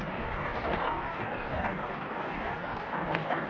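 Racing canoe under way: paddles dipping and pulling through the water about once a second, over a steady rush of water.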